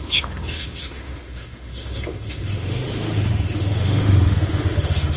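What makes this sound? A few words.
songbird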